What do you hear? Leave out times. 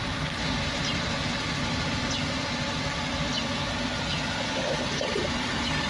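A steady rushing noise, with faint clinks and scrapes of a metal ladle scooping solid palm oil from a tin and dropping it into a large aluminium pot.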